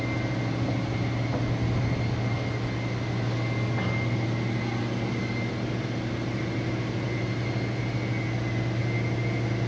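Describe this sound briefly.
Automatic high-frequency wood panel press running with a steady, loud hum.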